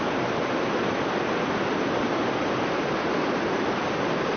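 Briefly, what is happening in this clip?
Steady, even rush of river water.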